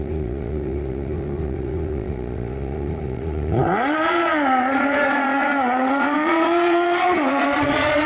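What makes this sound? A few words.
motorcycle engine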